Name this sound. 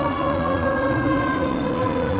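fire engine siren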